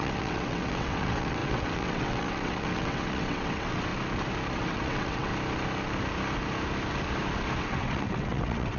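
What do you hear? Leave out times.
Small boat engine running steadily on a test run, pushing a fiberglass boat along a canal.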